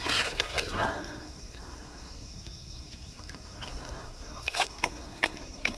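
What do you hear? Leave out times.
Water sloshing and splashing as a musky is lowered over the side of a canoe by hand and released.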